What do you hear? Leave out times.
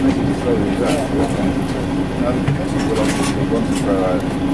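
City street sound: a vehicle engine humming steadily, with people's voices mixed in.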